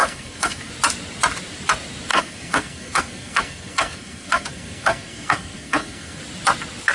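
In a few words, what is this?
machete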